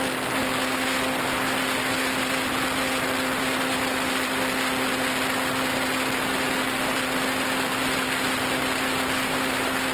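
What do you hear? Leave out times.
Electric motor and propeller of a ParkZone T-28 Trojan RC plane whining in flight, under a loud rush of air over the onboard camera.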